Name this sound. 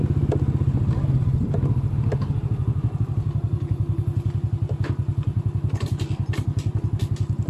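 engine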